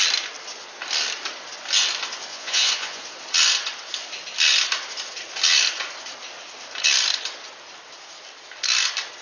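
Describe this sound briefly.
Socket ratchet wrench with a 17mm socket clicking as it tightens the nut on a butterfly clamp bolt, a brief run of clicks first.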